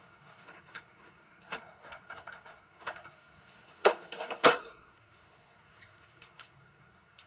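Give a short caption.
Sparse metallic clicks and clinks of hand tools and parts on a vintage Vespa's bodywork as it is assembled: a wrench on a nut, horn wiring being fitted, and a screwdriver turning the horn-grille screws.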